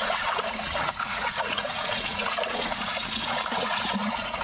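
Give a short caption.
Water splashing and trickling in irregular splashes, the sound of water being worked by hand in a muddy hole while digging out crabs.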